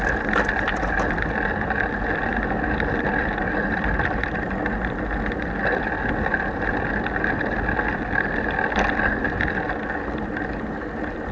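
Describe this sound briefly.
Bicycle riding noise picked up by an action camera mounted on the handlebar without its housing: a steady rumble of wind and tyre noise, with small rattles and clicks from the bike.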